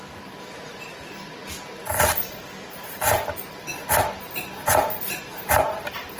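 Chef's knife cutting through a stack of daikon slices into matchsticks and striking a wooden cutting board: six even chops a little under a second apart, starting about two seconds in.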